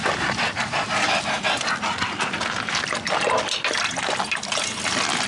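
A dog panting and lapping water from the bowl of a dog drinking fountain, a quick, irregular run of wet laps.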